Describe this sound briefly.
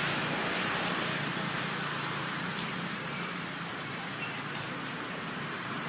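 Steady outdoor background noise: an even hiss with a faint low hum, and a few faint short high chirps now and then.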